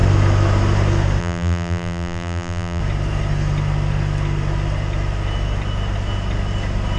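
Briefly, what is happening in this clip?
Articulated lorry's diesel engine running at low revs while the truck reverses onto a loading dock, its steady hum swelling and easing a few times.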